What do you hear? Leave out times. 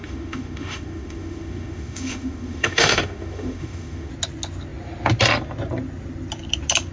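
Scattered clicks, clinks and knocks of tools and small metal parts being handled while a string trimmer's engine is reassembled.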